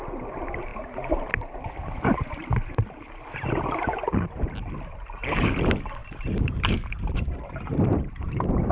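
Water sloshing and churning in irregular surges, muffled as heard through a GoPro's waterproof housing.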